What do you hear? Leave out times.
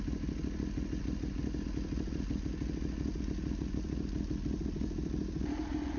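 Ducati 1199 Panigale's Superquadro L-twin idling steadily through a Vandemon titanium undertail exhaust, with the rattle of its dry clutch spinning behind a clear cover.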